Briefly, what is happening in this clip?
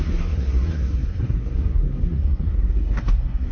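Car idling, a steady low rumble heard from inside the cabin, with scattered sharp knocks and clicks as the seat and console are rummaged through.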